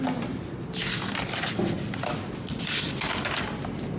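Pages of a hardcover book being leafed through: paper rustling, with two louder page-turn swishes about a second in and near three seconds, and a few short clicks.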